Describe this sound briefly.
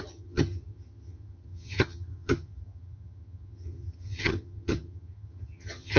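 Yu-Gi-Oh trading cards being flicked through one by one, each card slid off the front of a hand-held stack with a short, faint swish. There are about nine swishes, often in close pairs, with short pauses between.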